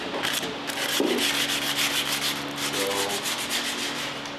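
Abrasive rubbed back and forth in quick scratchy strokes over the steel tubing of a go-kart frame, sanding off rust. A single sharp knock comes about a second in.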